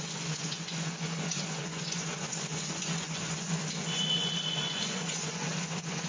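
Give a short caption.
Egg frying in oil on an iron tawa: a steady crackling sizzle with a low steady hum underneath.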